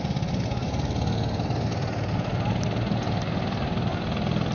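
Motor boat's engine running steadily, a low even rumble.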